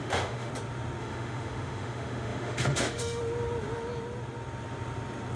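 Kitchen clatter over a steady low hum: two light knocks just after the start and a louder clatter about three seconds in, like a cupboard or utensils being handled, followed by a short wavering tone.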